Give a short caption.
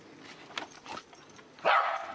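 Boxer puppy playing and grabbing at a plastic frisbee, whining and yipping over clicks and scuffles.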